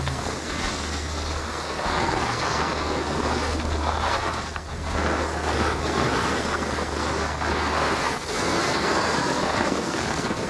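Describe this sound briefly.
Skis scraping over packed snow through a run of turns.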